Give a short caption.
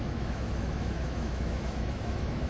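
Steady low rumble of a Solaris Urbino 18 III articulated bus's DAF PR265U1 diesel engine, heard from inside the passenger cabin.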